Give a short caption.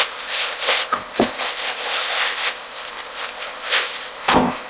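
Thin plastic bags crinkling and rustling as baked loaves are slid in and wrapped tight to squeeze out the air.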